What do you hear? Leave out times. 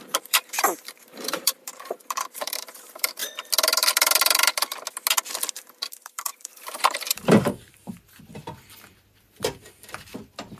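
Metal parts and tools clinking and clattering as they are handled.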